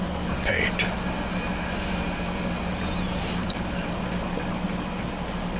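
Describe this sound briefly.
Steady low hum.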